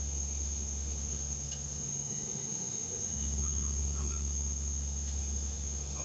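Dash 8 Q200 twin turboprop engines running, heard inside the cockpit: a steady low propeller drone with a constant thin high whine above it.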